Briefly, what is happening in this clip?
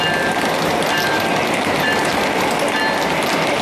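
O-gauge model passenger cars rolling steadily over three-rail track.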